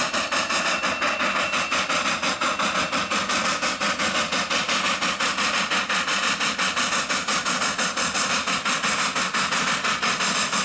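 Cumbres & Toltec Class K-37 2-8-2 narrow-gauge steam locomotive #488 working a passenger train, its exhaust beating out a fast, even rhythm of chuffs over a steady hiss of steam and running noise.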